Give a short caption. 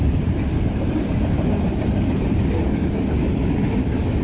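Freight cars of a Union Pacific manifest train rolling past, a steady, loud sound of steel wheels on rail.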